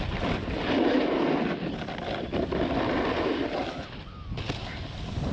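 Snowboard sliding and scraping over packed snow, with wind rumbling on the microphone. The scraping eases briefly about four seconds in, then picks up again.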